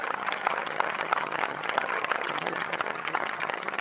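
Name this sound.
applause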